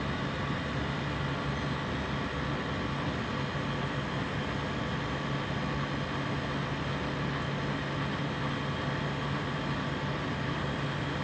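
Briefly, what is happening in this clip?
A compressor running steadily: an even mechanical hum and hiss with a strong low drone and a few faint steady higher tones.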